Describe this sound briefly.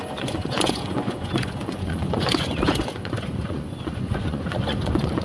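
Motorcycle engine running at low speed on a rough, rocky dirt track, with frequent knocks and rattles as the bike jolts over the bumps.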